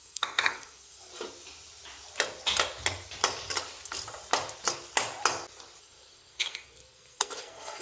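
Dried lentil dumplings (dal bori) sizzling in hot oil in a wok while a steel spoon stirs them, with repeated clinks and scrapes of the spoon on the pan, thickest in the middle.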